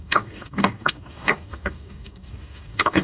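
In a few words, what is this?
car parts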